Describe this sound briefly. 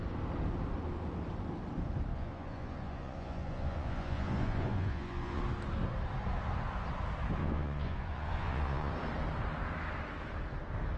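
Street traffic.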